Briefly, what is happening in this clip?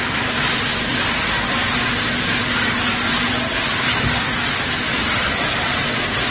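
Steady foundry machinery noise, an even loud hiss and rumble with a faint steady hum running under it.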